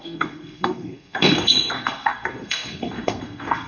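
Table tennis balls clicking off bats and the table during rallies, a string of short sharp knocks, the loudest about one and a half seconds in.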